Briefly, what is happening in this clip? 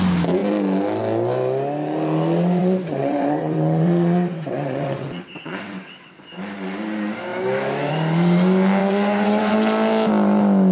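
Subaru Impreza WRX STI rally car's turbocharged flat-four engine driven hard on a tarmac stage, its note climbing and falling over and over as it revs through the gears and passes by.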